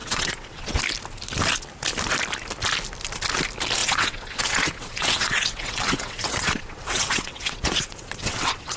steps on wet area
Steps with rubber boots on a wet field.
Close up.
Differents soils, wet field, puddle, path with fallen leaves.
France jan2023
Recorded with schoeps cMC6 MK41
recorded on Sounddevice mixpre6
boots, countryside, feet, field, Field-recording, footstep, footsteps, meadow, rubber, soil, step, steps, walk, walking, water, wet